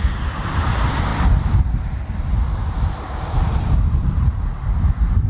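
Wind buffeting the microphone outdoors: a heavy, uneven low rumble with a hiss above it that dies down in the second half.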